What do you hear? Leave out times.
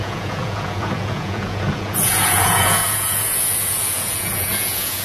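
Electric lens-grinding machines running with a steady hum as their wheels spin.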